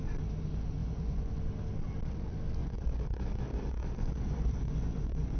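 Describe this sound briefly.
Engine and road noise of a moving single-deck bus heard from inside the passenger cabin: a loud, steady low rumble.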